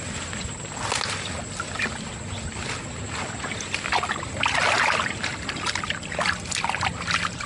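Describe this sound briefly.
Hands sloshing and patting in shallow muddy water.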